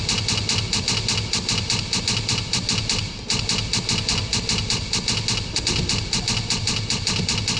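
Rapid, even clicking, about five clicks a second, with a brief break about three seconds in.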